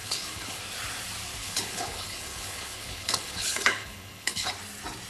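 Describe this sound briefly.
Zucchini pieces sizzling in a wok while a spatula stirs and scrapes through them, mixing in dry spices.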